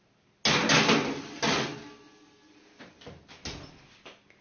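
A metal sheet pan slides onto the wire oven rack with a scraping metallic clatter and a faint ring. The oven door shuts just after, and a few light knocks follow.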